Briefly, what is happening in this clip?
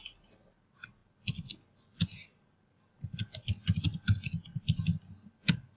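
Computer keyboard keys clicking as text is typed: a few scattered keystrokes.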